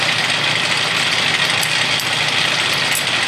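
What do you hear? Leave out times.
Atlas metal lathe running while a carbide insert faces off a cast-iron workpiece, giving a steady cutting noise.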